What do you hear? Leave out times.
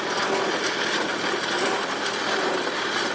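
Tractor towing a small square hay baler in operation: the engine running steadily under the baler's mechanical clatter.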